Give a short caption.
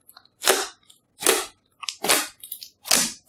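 Glossy slime squeezed and pressed by hand, trapped air popping out in loud, sharp pops.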